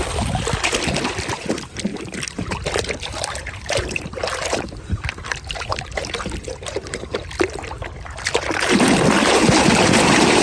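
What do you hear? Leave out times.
Pond water splashing and sloshing as a hand swishes a plastic toy car vigorously through it to wash off the mud.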